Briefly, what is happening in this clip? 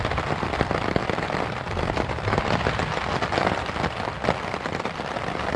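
Rain falling on a tarp overhead: a dense, steady run of small drop ticks.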